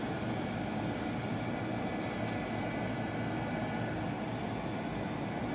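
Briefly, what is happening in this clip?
Handheld craft heat gun running with a steady whir and a faint whine, blowing hot air to dry wet marbled paint.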